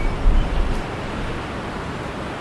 Rinckenhof, Zweibrücken, Deutschland - Sunday Morning
metalabor Wintercamp auf dem Rinckenhof / Zweibrücken